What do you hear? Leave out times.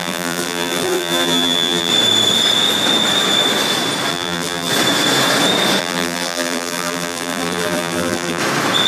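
Freight train boxcars rolling past, a steady rumble with a thin, high wheel squeal held over it and an occasional knock.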